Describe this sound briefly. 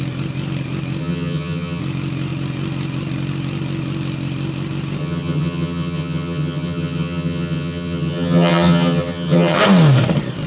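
2014 Yamaha FZ8's inline-four engine running through a Delkevic 8-inch mini slip-on exhaust, idling steadily.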